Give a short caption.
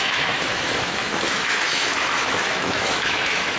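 Ice hockey play heard in the rink: a steady hiss of skate blades scraping the ice, with an occasional faint clatter.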